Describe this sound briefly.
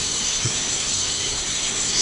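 Forest ambience: a steady, high insect drone.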